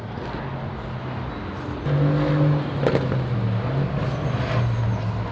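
Mercedes-AMG safety car's twin-turbo V8 running past at a steady low drone, growing louder about two seconds in.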